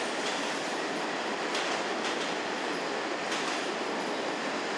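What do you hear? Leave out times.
R46 subway train on the A express line running through an underground station on the express track without stopping.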